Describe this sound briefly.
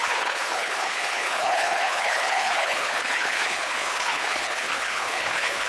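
Large theatre audience applauding steadily, with a few scattered whoops that rise and fall in pitch.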